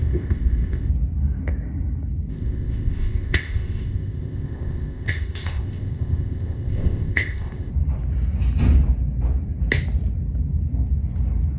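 Stainless steel nail nippers snapping through thick, fungal toenail, about five sharp cracks roughly two seconds apart, one of them doubled.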